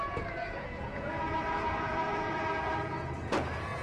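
Several horns held on together in a busy street, their steady tones overlapping, over a background of crowd voices. A single sharp crack sounds about three and a half seconds in.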